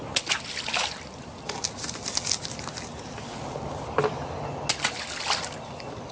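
Pond water sloshing and splashing, with irregular sharp knocks of footsteps on the wooden dock boards.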